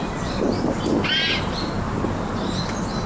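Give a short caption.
Forest birds calling, many short high chirps over a steady background hiss.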